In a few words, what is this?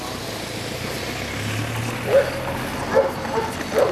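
dog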